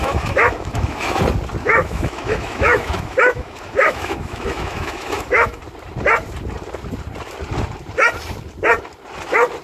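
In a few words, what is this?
dog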